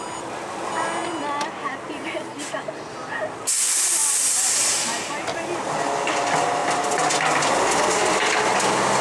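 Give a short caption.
A MacDonald Johnston MNL front-loader garbage truck on a Mitsubishi FUSO chassis.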